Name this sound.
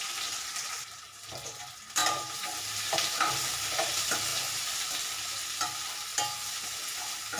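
frying onions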